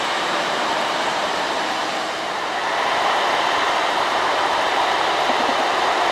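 Loaded Mitsubishi Canter dump truck's diesel engine pulling uphill as the truck passes, a steady rumbling run with tyre noise that grows a little louder about two and a half seconds in.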